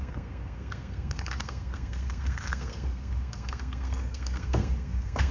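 Scattered light clicks and taps over a steady low rumble, with two heavier thuds near the end.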